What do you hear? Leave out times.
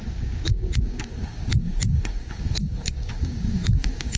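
Two sport whips, one in each hand, cracked over and over in a continuous two-handed routine.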